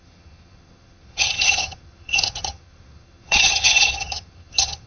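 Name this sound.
glass jar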